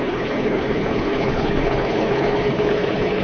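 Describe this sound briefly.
In-cabin sound of a Maruti Suzuki Alto 800's three-cylinder petrol engine pulling hard under full-throttle acceleration in third gear, the engine note rising slowly, with road noise.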